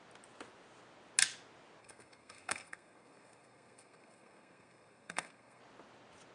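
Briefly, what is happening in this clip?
Irregular small clicks and taps from hands and a small hand tool working inside an opened laptop, handling its plastic and metal parts and unclipping flat ribbon cables.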